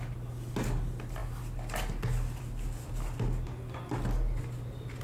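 Shrink-wrapped Topps Tier One card boxes being picked up and set down on a table. About six sharp knocks come at irregular intervals over a low steady hum.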